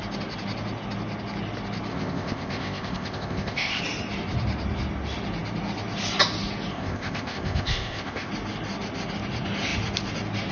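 Graphite Prismacolor pencil scratching faintly on sketchbook paper in short, repeated shading strokes, with a few small ticks as the tip meets the page.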